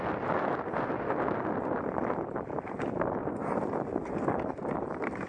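Mountain bike descending a loose, rocky gravel trail: tyres crunching over stones and the bike rattling, with wind on the microphone. From about halfway in, a run of sharp clicks and knocks as the bike clatters over rocks.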